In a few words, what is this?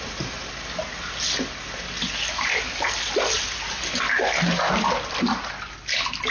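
water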